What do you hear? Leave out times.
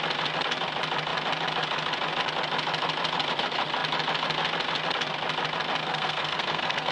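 Teleprinter printing a message.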